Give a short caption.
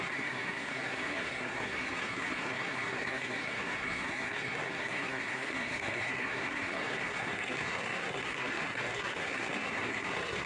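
Wind rush and road noise on a camera riding on a moving motor scooter, over a steady engine drone.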